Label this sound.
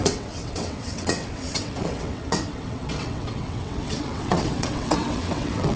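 wok stirring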